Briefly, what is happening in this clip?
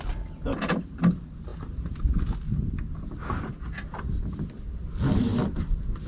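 A ratchet strap being worked and tightened to hold a plastic jon boat on a wooden dolly: scattered clicks, knocks and rattles of the ratchet and strap handling. Under it runs a steady low rumble.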